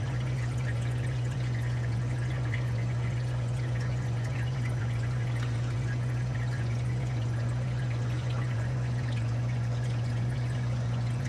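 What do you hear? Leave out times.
Saltwater aquarium's circulating water trickling and pouring steadily in the sump and refugium, over a steady low hum.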